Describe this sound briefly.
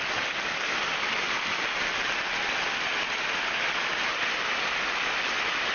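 Applause.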